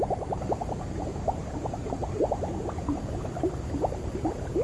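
A chorus of frogs at the pond, calling in fast runs of short croaks, about eight or ten a second at first, thinning out in the middle and picking up again near the end. A faint steady high-pitched hum runs underneath.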